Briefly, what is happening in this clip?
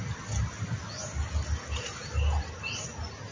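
Birds calling.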